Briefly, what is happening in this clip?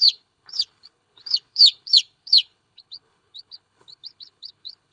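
Newly hatched chicken chicks peeping.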